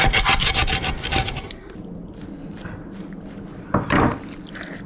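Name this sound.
saw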